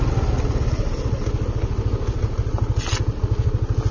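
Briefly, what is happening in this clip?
Small engine running steadily with a fast, even low pulsing.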